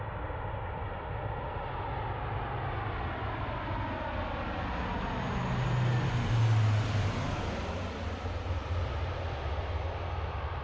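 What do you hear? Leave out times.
Lockheed C-130J Super Hercules four-engine turboprop transport flying past.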